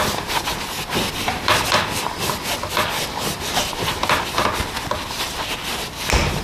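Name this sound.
rag wiping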